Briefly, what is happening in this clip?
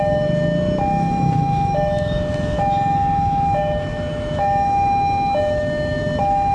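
Railway level-crossing warning alarm sounding its two-tone signal.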